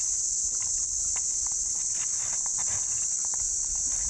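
A steady, high-pitched drone of insects in the bush, with scattered faint clicks.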